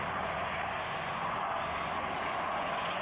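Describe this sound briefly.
Twin radial piston engines of C-47/DC-3 transport aircraft running at take-off power with a propeller drone.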